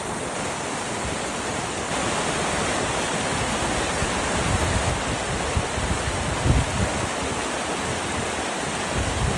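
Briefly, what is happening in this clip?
Water rushing steadily over a low stone weir at a small pond's outlet, a little louder after the midpoint.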